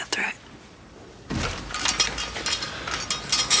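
A door opening, with a clatter of clicks and knocks starting about one and a half seconds in. A short breathy sound comes at the very start.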